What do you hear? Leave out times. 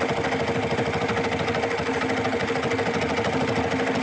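Bernina 790 sewing-and-embroidery machine running an embroidery stitch-out: a faint, steady whir of its motor and needle mechanism.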